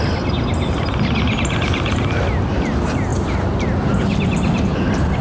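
Wind buffeting the microphone as a steady low rumble, with small songbirds chirping and trilling over it.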